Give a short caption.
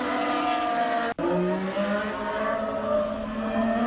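Racing motorcycle engines at high revs as bikes lap the circuit, the engine note climbing and falling as they accelerate and brake.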